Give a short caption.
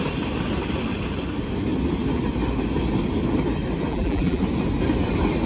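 Freight train rolling past: a steady, loud rumble of railcar wheels on the rails, with no pause in the passing cars.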